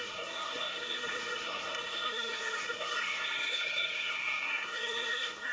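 Two-tone sirens of German fire engines (Martinshorn) sounding together, each stepping back and forth between a low and a high note. The sirens run out of step with each other and are heard from inside a fire engine's cab.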